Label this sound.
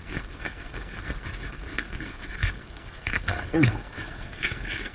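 ratchet wrench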